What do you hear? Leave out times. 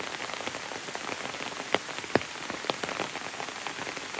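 Steady rain, with many sharp, irregular drop hits close by, pattering on an umbrella held overhead.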